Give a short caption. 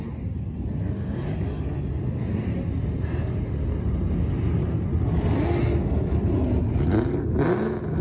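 Several car engines running in a group of cars pulling out together.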